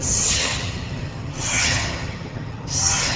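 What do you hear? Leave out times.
A person's forceful breaths during a resistance-band leg exercise.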